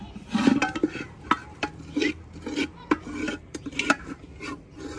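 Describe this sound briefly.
Metal ladle scraping and clinking against the inside of a metal pot of curry as it is stirred and served onto a steel plate, in a run of irregular scrapes and knocks.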